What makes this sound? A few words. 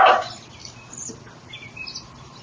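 dog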